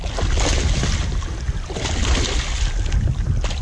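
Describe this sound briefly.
A hooked fish thrashing and splashing in the shallows at the bank, in several surges, over a steady low rumble of wind on the microphone.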